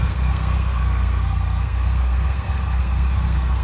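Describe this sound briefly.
1971 MGB GT's 1.8-litre B-series four-cylinder engine, fed by twin SU carburettors, idling steadily.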